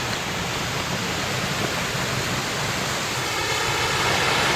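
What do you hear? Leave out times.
Small waterfall: water rushing steadily over a rock ledge into a pool, growing steadily louder.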